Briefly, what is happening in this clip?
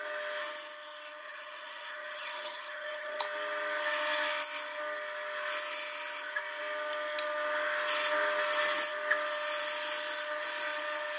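Bandsaw running with a steady hum while its blade cuts through a block of wood.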